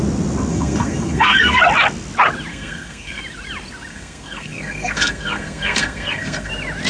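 Birds calling: a burst of loud, harsh calls about one and a half seconds in, then a run of many short, falling chirps.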